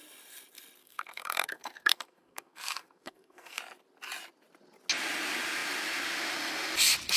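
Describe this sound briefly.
A stiff brush scrubbing caked grime off a car engine's parts and hoses in quick back-and-forth strokes, with a few short pauses.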